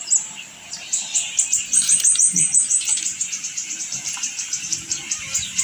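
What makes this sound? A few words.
chirping animal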